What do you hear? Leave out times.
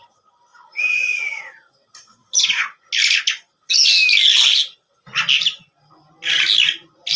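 Caged lark singing in short, loud phrases separated by brief pauses. Several phrases open with a clear whistle that slides downward, and the rest are rapid warbled and chirped notes.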